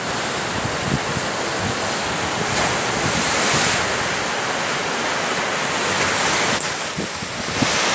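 Sea surf washing against the shore in a steady rush that swells briefly about three seconds in, with wind buffeting the microphone.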